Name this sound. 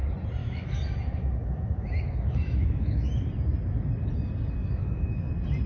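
bird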